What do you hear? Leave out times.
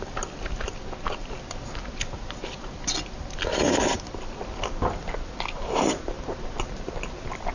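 Close-miked eating: wet chewing, biting and smacking mouth sounds of spicy stir-fried squid and pork with glass noodles.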